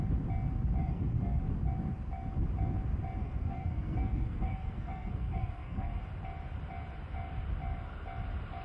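Railway level-crossing warning bell ringing steadily, about two rings a second, signalling an approaching train, over a low rumbling noise that eases off slightly.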